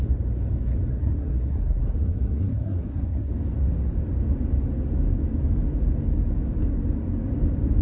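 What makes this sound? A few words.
car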